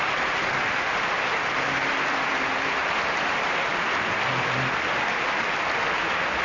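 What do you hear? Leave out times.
A large concert-hall audience applauding, a dense, steady wash of clapping that holds at the same level throughout.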